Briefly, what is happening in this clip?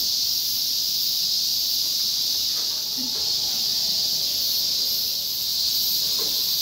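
A steady, high-pitched insect chorus shrilling without a break.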